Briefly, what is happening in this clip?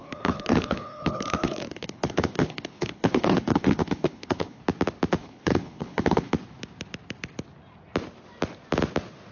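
Consumer fireworks cakes firing rapid salutes, a fast run of sharp loud bangs.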